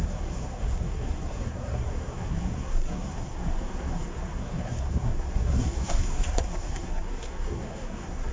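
Low, steady rumble of a car driving, heard from inside the cabin: engine and road noise, with a few faint ticks about two thirds of the way through.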